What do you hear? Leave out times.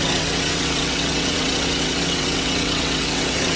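Ferrex petrol high-pressure washer running steadily: the engine's even hum under the hiss of the water jet.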